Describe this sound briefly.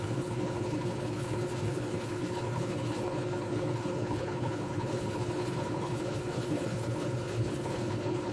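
Small lathe running at a steady speed, its motor giving a constant whine and hum while it spins a resin pen blank.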